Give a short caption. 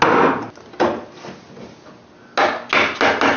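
Hammer tapping a nail set to drive nails into a wooden window jamb: several bursts of quick, sharp taps, with short pauses between them.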